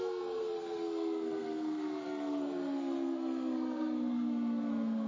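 Federal Signal Thunderbolt 1000T outdoor warning siren sounding its attack signal, loud. Its chord of two close tones glides steadily down in pitch.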